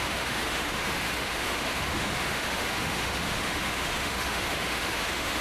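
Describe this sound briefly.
Steady hiss of heavy thunderstorm rain, even and unbroken.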